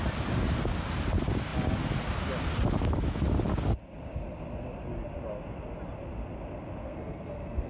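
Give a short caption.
Roar of Niagara Falls pouring over the brink, with heavy wind buffeting the microphone.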